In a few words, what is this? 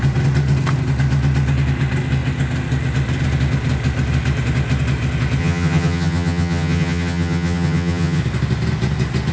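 snowmobile engine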